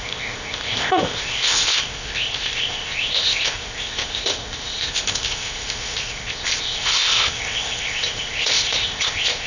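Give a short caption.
Small fire crackling as a doll and dry leaves burn, with irregular sharp snaps and clicks.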